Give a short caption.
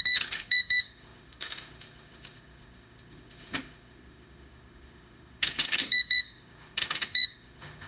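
Electric door lock's RFID card reader beeping while ID cards and key fobs are registered.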